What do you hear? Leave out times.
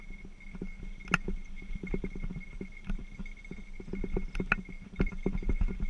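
Mountain bike rolling over a rough dirt singletrack: a continuous low rumble of tyres on the trail, with frequent irregular clicks and rattles from the bike over bumps.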